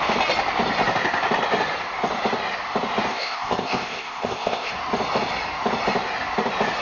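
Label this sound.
freight train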